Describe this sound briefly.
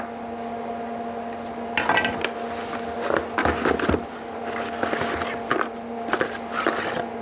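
Cardboard packaging and plastic jig parts being handled: rustling and scraping, with many irregular knocks and clicks as pieces are lifted out of the box and set down on the wooden workbench. A steady low hum runs underneath.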